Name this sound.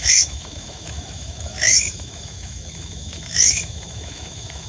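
animal call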